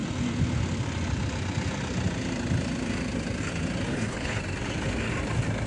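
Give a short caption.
Heavy truck engines running on a muddy road.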